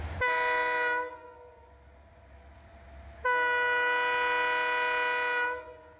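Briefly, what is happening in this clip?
Diesel freight locomotive sounding its multi-tone horn in four blasts, short, long, short, long, as it approaches.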